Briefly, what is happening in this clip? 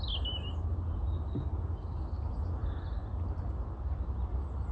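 Small birds chirping and singing in short repeated phrases throughout, over a steady low rumble.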